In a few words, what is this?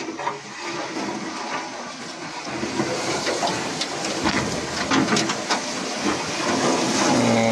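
reeds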